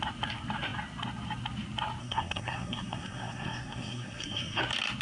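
Pen writing on a paper worksheet: faint, irregular scratches and small taps of the tip, with a louder short knock near the end.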